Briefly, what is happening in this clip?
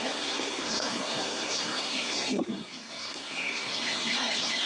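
Outdoor tree-canopy ambience: many short, high bird chirps over a steady background hiss, with leaves and branches rustling.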